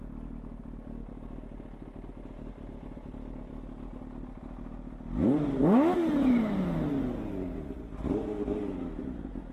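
Kawasaki Ninja H2's supercharged 998 cc inline-four idling, then blipped twice in quick succession about five and a half seconds in, the revs shooting up and falling back. A smaller blip follows a couple of seconds later before it settles back to idle.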